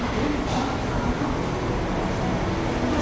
成功市場, Sanchong Dist., New Taipei City - In the market
walking In the market, Traffic Sound
Zoom H4n +Rode NT4
New Taipei City, Taiwan, 13 February 2012, ~14:00